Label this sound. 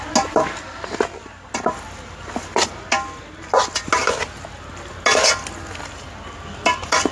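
spoon stirring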